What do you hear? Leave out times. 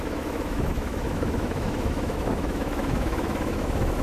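UH-60 Black Hawk helicopter, its twin turboshaft engines and main rotor running loud.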